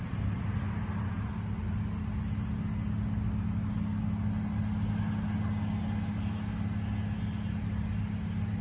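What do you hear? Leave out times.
Combine harvester running steadily as it harvests corn: a continuous low engine drone.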